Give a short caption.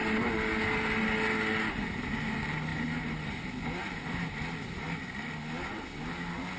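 Stand-up jet ski's engine running at speed, its note rising and falling several times as the throttle changes, over the rush of water spray off the hull.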